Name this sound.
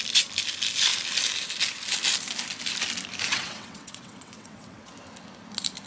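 packaging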